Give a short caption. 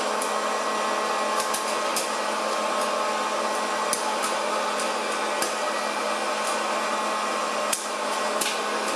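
Elechomes hot-air popcorn maker switching on and running with a steady, loud blower hum.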